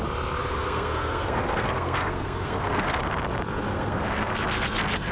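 Motorcycle engine running under way, with wind rushing and buffeting the microphone in repeated gusts.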